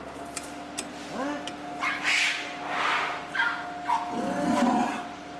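A young Asian elephant calling at close range with a few short squeaky calls that rise and fall in pitch, mixed with several loud breathy blows, over a faint steady hum.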